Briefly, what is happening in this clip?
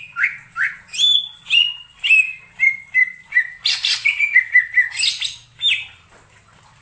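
Cucak ijo (green leafbird) singing in its choppy 'ngentrok' style: four long runs of rapid chirped notes, each run stepping down in pitch, with short pauses between them. A faint low hum runs underneath.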